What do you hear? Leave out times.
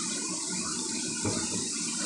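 Shrimp-and-tomato sauce simmering in a large aluminium wok: a steady, watery bubbling.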